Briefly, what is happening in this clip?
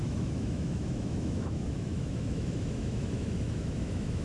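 Steady rushing of a waterfall and stream pouring over boulders, a continuous loud water noise.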